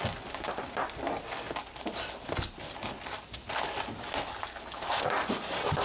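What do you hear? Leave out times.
Nylon webbing and a fabric pouch rustling and scraping as stiff polymer clip straps are forced up through micro MOLLE loops on a duty belt, with scattered sharp clicks.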